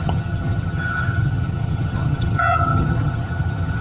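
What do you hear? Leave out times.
Touch-tone keypad tones from a telephone handset as a number is keyed in slowly by hand.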